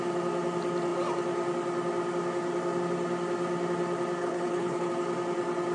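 A steady hum made of several fixed tones, unchanging throughout.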